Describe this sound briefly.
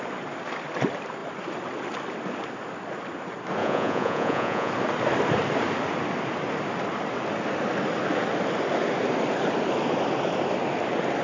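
Fast, shallow river rushing over rocks and boulders in rapids.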